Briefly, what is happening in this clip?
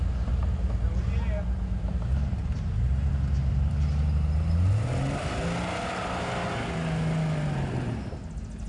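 Jeep Wrangler YJ engine working in low gear as it crawls down into and through a dirt hole.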